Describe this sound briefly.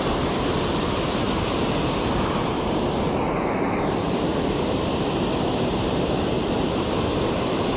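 Water pouring over a low concrete spillway dam: a steady, even rushing.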